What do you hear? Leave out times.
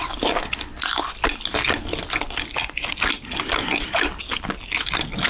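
Close-miked biting and chewing of a glazed blueberry cream cheese doughnut: a dense run of short mouth clicks from bites and chewing, with a few louder bites along the way.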